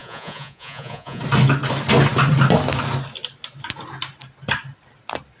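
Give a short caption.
Ball python striking and coiling around a live Syrian hamster.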